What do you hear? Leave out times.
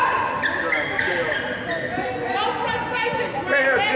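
Basketball dribbled and bouncing on a hardwood gym floor, with sneakers moving on the court, heard in a large gymnasium. Voices of players and onlookers calling out run through it.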